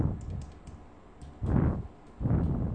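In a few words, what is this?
keyboard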